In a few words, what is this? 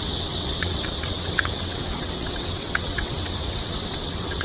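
insects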